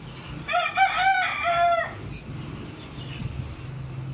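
A rooster crowing once, a single multi-note call lasting just over a second, about a second in.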